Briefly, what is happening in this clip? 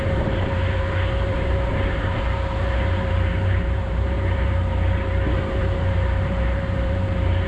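Ferry's engines running steadily: a deep, unchanging drone with a constant mid-pitched hum over it.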